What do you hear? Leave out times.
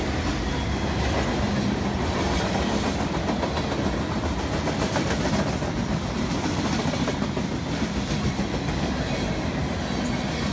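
Mixed freight train cars (centerbeam lumber flatcars, boxcars and refrigerator cars) rolling past: a steady, loud rumble of steel wheels on rail with repeated clicks as wheels cross rail joints.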